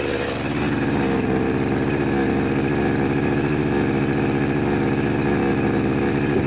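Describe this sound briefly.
Chinese 52cc two-stroke chainsaw running at idle with a steady buzz.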